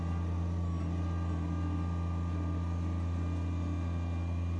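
Kubota BX2380 compact tractor's three-cylinder diesel engine running at a steady speed.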